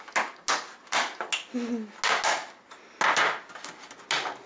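A quick, irregular run of sharp knocks and clacks, about a dozen in five seconds.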